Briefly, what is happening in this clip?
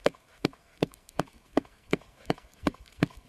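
A knife cutting into a green wooden stick, making sharp wooden clicks.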